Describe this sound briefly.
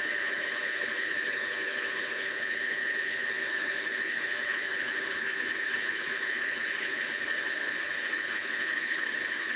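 CNC mill boring a cylinder in a Lotus 910 aluminium engine block: a steady machining whine with a high singing tone.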